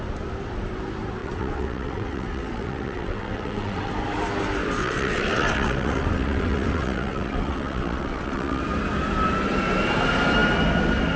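City street traffic: a steady rumble of passing motor vehicles, swelling as one passes close about halfway through. A thin whine rises and falls over the last few seconds.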